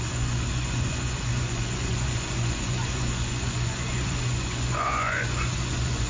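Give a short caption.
Steady low background hum with a faint hiss.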